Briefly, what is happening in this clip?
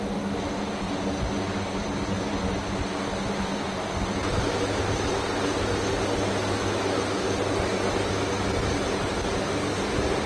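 Turboprop engines of an MC-130J Commando II running on the ground: a steady, loud drone with several held tones and a high whine over a rushing hiss.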